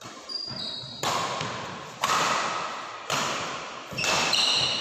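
Badminton rackets striking a shuttlecock in a fast doubles rally, about one sharp hit a second, each echoing through the hall. Short squeaks from shoes on the court floor come between some of the hits.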